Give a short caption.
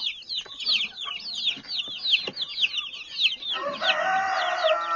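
A flock of month-old chicks peeping nonstop in rapid, high cheeps.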